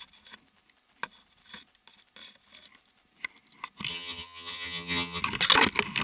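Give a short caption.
Climbing rope and harness hardware being handled: scattered light clicks and rustles of rope, metal carabiners and clothing.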